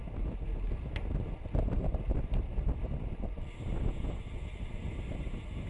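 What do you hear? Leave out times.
Wind buffeting the microphone of a bike-mounted camera at racing speed, mixed with tyre and road rumble from road bikes on pavement.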